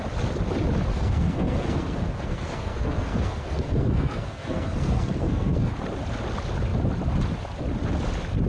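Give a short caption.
Wind rumbling on the microphone over water sloshing and splashing around a kayak as it is paddled, in an uneven surge.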